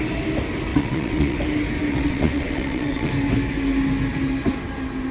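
Red DSB S-train, an electric commuter train, running past and away along the track: a steady whine with wheels clicking irregularly over rail joints and a low rumble, fading near the end.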